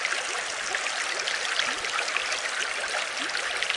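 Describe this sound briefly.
Aquarium air bubbles rising and bubbling steadily through water: a dense, even stream of many small bubble pops with short rising blips, unchanging throughout.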